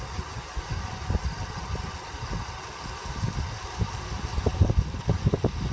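Wind buffeting the microphone of a camera on a moving recumbent bicycle: irregular low rumbling gusts over a steady hiss, with the gusts coming more often in the last couple of seconds.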